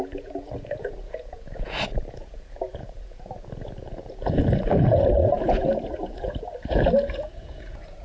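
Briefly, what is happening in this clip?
Muffled underwater water noise heard through a submerged camera: sloshing and gurgling with scattered light clicks.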